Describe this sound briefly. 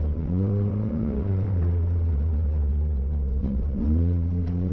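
Can-Am Maverick X rc 1000 side-by-side's Rotax V-twin engine driving along a dirt trail, its pitch rising and falling again and again as the throttle is opened and eased off.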